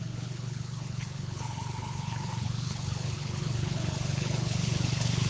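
A low, steady engine hum with a fine pulsing ripple, growing slowly louder, with a faint wavering high call about two seconds in.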